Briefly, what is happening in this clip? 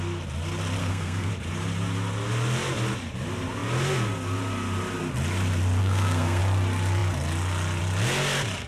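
Lifted Ford Super Duty mud truck's engine revving up and down again and again as it drives through deep mud on big tires.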